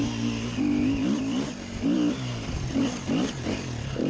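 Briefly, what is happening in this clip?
Off-road dirt bike engine revving up and falling back over and over as it is ridden hard along a rough trail, with knocks and clatter from the bike over the bumps.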